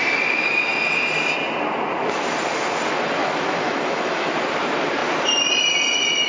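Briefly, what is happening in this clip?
Moscow Metro 81-760/761 train running into the station and braking to a stop.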